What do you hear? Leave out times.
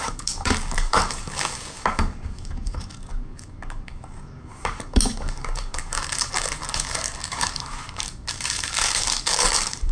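Upper Deck Stature hockey card box and packs being opened by hand: wrapping tearing and crinkling, with cardboard and cards rubbing and tapping.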